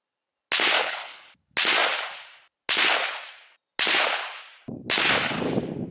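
Five shots from a Warwick Firearms WFA1 rifle in .300 Blackout, firing Winchester 150-grain Extreme Point rounds, about a second apart. Each shot is a sharp crack with a ringing tail that fades out before the next.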